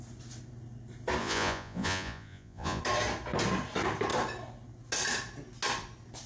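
Metal pots and pans clanking together as someone rummages through cookware: quiet for about two seconds, then a string of sharp knocks and clatters.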